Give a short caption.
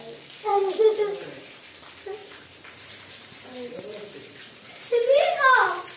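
A metal ladle knocking and clinking in an aluminium pot of rice.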